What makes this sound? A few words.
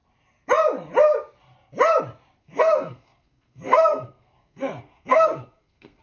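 dog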